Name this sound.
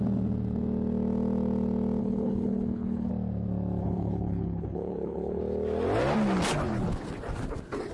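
motorcycle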